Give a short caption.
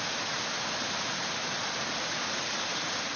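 Small mountain stream cascading over mossy rocks in a steady rush of water, running high after heavy rain.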